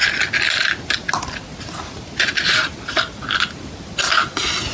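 A match struck against a matchbox: several short scrapes, the loudest about four seconds in.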